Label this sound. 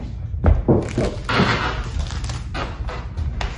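bike handling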